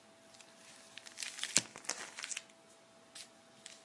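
Plastic binder pages of a trading-card binder crinkling as a page is turned: a burst of crackles in the middle, loudest about two seconds in, then a few single crackles near the end.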